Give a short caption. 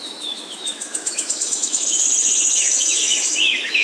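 Birds chirping and singing, with high warbling phrases and fast trills overlapping and coming and going.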